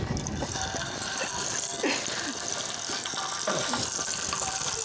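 Masala-coated fish pieces sizzling and crackling as they deep-fry in hot oil in a small pan.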